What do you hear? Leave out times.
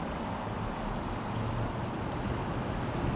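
Steady outdoor background noise.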